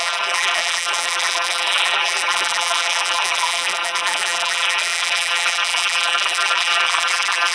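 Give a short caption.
LMS Princess Coronation Class steam locomotive No. 6233 Duchess of Sutherland pulling away.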